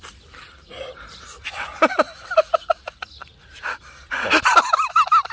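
A man huffing and letting out short, wavering pitched moans while chewing a hot pan-fried dumpling, sharp crisp chewing clicks in between; the sounds of food that is too hot but tasty. The moans come in two bursts, about one and a half seconds in and again near the end.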